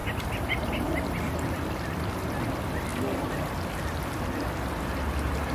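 Ducklings calling in a quick run of short, high peeps during the first second or so, over the steady hiss of a lawn sprinkler spraying water.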